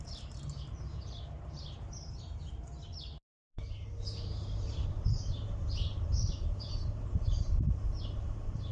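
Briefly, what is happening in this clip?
Small birds chirping and twittering in quick, rapid notes throughout, over a steady low background rumble.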